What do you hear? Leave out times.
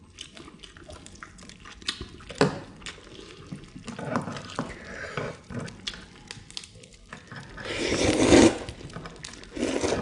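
Eating at a table of soy-sauce marinated crab and rice: spoons and chopsticks clink and scrape on ceramic bowls and plates amid wet sucking and chewing, with a few louder wet bursts now and then.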